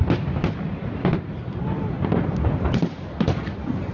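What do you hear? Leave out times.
Aerial fireworks display.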